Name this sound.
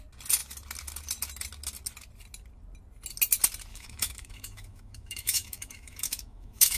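tazos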